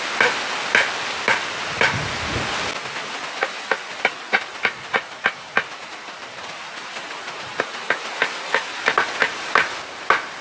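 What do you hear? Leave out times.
Wood being chopped with a blade.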